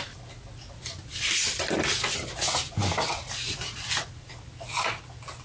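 Paper rustling and sliding as folded envelope blanks are handled, with a single sharper snip near the end as scissors close on the paper.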